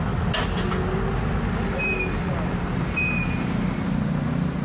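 Forklift engine running steadily, with a sharp knock about half a second in and two brief high squeaks around two and three seconds in.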